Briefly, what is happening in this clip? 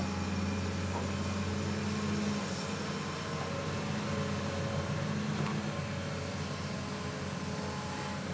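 Hitachi Zaxis 200 crawler excavator's diesel engine running steadily under load as the machine digs and swings its bucket.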